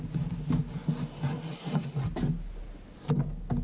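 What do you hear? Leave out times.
Cards and a cardboard box being handled and sorted.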